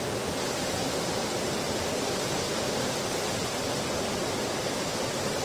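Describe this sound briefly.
Small waterfall pouring over a ledge and splashing steadily into a pool below.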